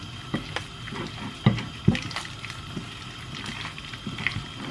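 Raw chicken pieces being squeezed and tossed by a plastic-gloved hand to coat them in cornflour and turmeric: wet squelching with irregular soft knocks, two louder ones about two seconds in.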